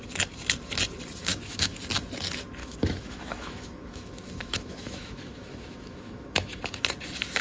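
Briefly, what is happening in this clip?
Printer paper being torn away from the stitched seam lines on the back of a foundation-pieced quilt block: a string of short, irregular rips and crinkles with brief pauses between. The paper gives along the needle-perforated stitching like perforated paper.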